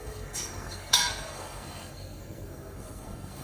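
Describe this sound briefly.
Wire meat hooks clinking and knocking as pieces of pig offal are hung up from the rafters, over a low steady hum.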